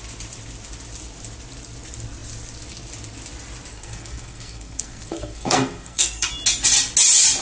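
Adai batter sizzling faintly on a hot cast-iron tawa as a steel ladle spreads it. Then, in the last few seconds, a quick run of loud metallic clinks and scrapes from steel utensils and vessels, the loudest near the end.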